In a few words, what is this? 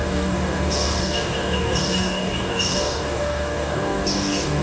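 bird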